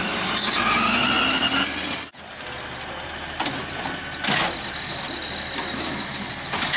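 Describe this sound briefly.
Natural-gas automated side-loader garbage truck working its hydraulic arm.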